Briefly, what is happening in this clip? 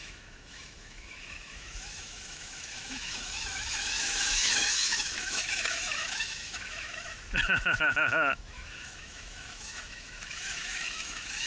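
Brushed electric motor and gear drive of a 1/10 FS Racing Marauder RC monster truck running on a 3S LiPo, whining up and down with the throttle in several bursts as it drives over leaf-covered ground.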